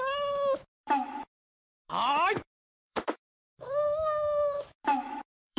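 A cat meowing six times in quick succession: two long, level meows, one rising meow in the middle and three short ones between, each cut off into dead silence.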